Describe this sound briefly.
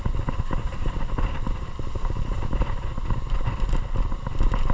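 Motorcycle running steadily under way: a constant engine rumble blended with a dense road and wind noise haze, with no let-up.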